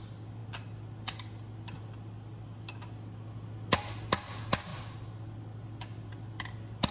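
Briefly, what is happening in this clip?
Small hammer tapping a new crankshaft rear main seal into its bore, seating it evenly around the crank. There are about sixteen light, sharp taps at uneven intervals, some in quick runs of two or three.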